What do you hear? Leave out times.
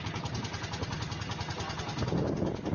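A small wooden boat's engine running steadily under way, a fast even chugging, with two brief breaks in the sound.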